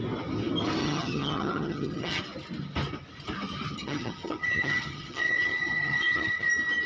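Loaded open freight wagons of a long goods train rolling past, wheels clattering irregularly over the rail joints. A high steady squeal comes in a little past halfway and lasts about two and a half seconds.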